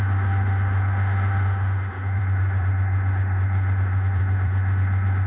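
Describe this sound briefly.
Hughes 269B light helicopter heard from inside its cockpit: the steady drone of its Lycoming piston engine and rotor at low hover.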